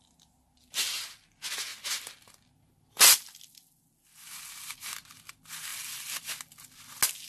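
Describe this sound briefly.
Scissors snipping open rubber balloons, and small plastic beads and foam beads spilling out of them into a glass dish of foamy slime base, heard as a series of separate short noisy bursts with a few sharp clicks.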